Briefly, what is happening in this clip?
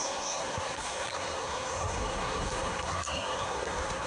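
Footsteps crunching on a gravel riverbank over the steady rush of flowing river water.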